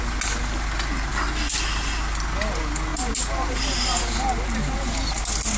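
Scattered sharp metal clicks and clinks of rescue gear being handled and clipped, carabiners and harness, a few single clicks and then a quick run of them near the end, under low background voices.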